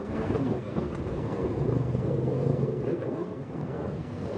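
Stand-up jet ski engine revving, its pitch rising and falling as the rider throttles through freestyle moves, over the hiss of water spray.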